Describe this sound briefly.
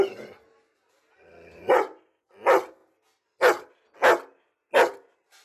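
Doberman pinscher barking: seven loud barks in short bursts.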